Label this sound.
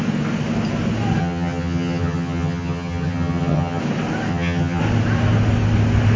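boat engine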